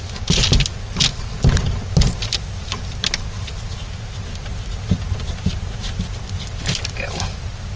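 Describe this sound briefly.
Bar clamps being fitted and tightened on glued wooden blocks: scattered clicks, knocks and small metallic clatter.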